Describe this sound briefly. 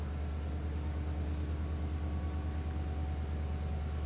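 Romanian CFR class 64 (GM) diesel-electric locomotive approaching slowly with its engine running in a steady low drone.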